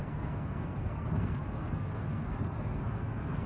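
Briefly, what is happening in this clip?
Road noise inside a moving car at highway speed: a steady low rumble of tyres and engine with a hiss of wind and road over it.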